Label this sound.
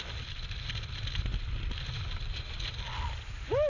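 wind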